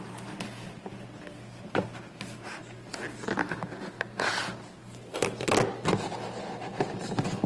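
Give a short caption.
Kitchen containers being handled: scattered clicks, knocks and rustling as a plastic dog-food container and dishes are moved about.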